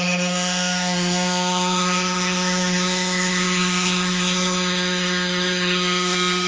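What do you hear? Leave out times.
Cordless electric rotary cutter running with a steady, even-pitched motor hum as it slices through woven fiberglass cloth.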